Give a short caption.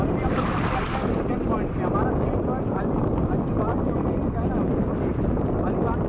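Wind buffeting the microphone in a steady, loud rumble, with faint voices in the background.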